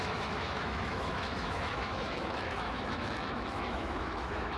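Twin-engine F/A-18 Hornet jet flying past, a loud, steady rushing jet-engine noise.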